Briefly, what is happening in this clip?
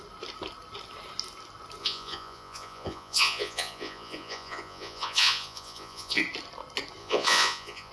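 Close-miked wet eating sounds of semo fufu with okra soup being eaten by hand.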